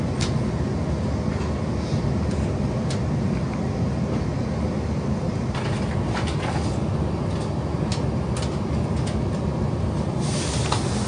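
Inside a passenger train: the steady low rumble of the train running on the rails, with a few faint clicks and a brief hiss near the end.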